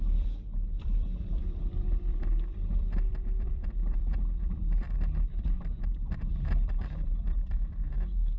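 Off-road 4x4 engine running on a trail, with many sharp knocks and clunks throughout.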